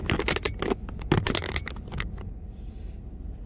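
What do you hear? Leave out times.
Handling noise of the recording phone being fumbled.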